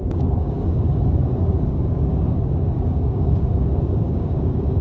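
Steady road noise inside a car cruising at highway speed: a low rumble of tyres and engine, with one brief click just after the start.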